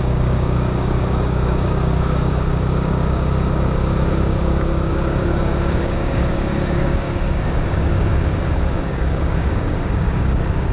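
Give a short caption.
Motorcycle engine running at a steady cruise while riding, under a heavy low rumble of wind on the microphone.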